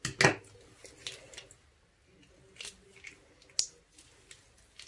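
Clear plastic piping bag crinkling and crackling as it is pressed and squeezed into sticky slime, with soft squishing; irregular sharp crackles, the loudest two close together about half a second in, then scattered smaller ones.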